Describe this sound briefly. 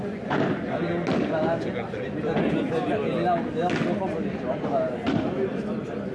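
A padel rally: about six sharp pops of the ball being struck by rackets and bouncing, at irregular intervals, with voices talking in the background.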